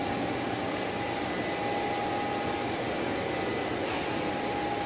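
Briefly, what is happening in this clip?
Stainless-steel french-fries production line machinery running.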